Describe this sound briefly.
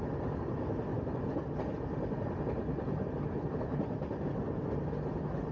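Train running on the track, wheels rumbling and clacking over the rails in a steady din.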